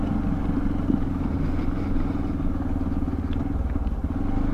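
Motorcycle engine running steadily as the bike is ridden.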